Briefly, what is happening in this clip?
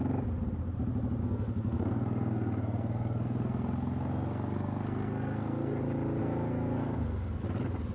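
Motorcycle engine and exhaust heard from the rider's seat while riding on an expressway.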